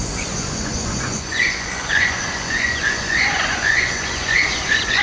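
Tropical forest ambience: a steady high drone of insects, joined about one and a half seconds in by a short chirping call repeated about twice a second.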